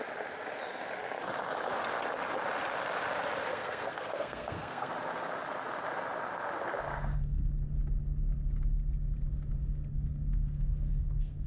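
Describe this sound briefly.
Toyota Tacoma driving: a steady, loud low drone of engine and road noise.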